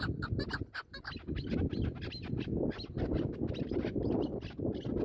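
Chukar partridge calling: a rapid series of short clucking notes, about five a second, over a low steady noise.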